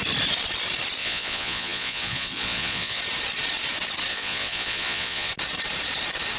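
Belt sander driven by a 7-inch Metabo angle grinder running at full speed, its abrasive belt hissing steadily over a thin motor whine as work is pressed against it. A momentary break comes about three quarters of the way in.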